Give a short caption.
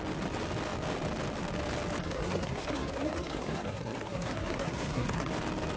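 Outboard motor running steadily at high speed on a boat planing across the water, with a steady whine over the engine's noise.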